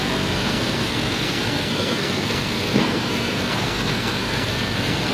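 Magnetic destoner running: a steady, loud mechanical rush of machine noise, with one small knock about two and a half seconds in.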